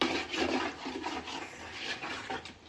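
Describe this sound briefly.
Ladle stirring and scraping through thick masala in a large metal pot, in irregular strokes.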